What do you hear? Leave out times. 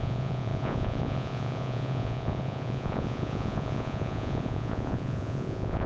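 Motorboat engine running at a steady speed, with wind buffeting the microphone and water spray hissing and splashing past the boat.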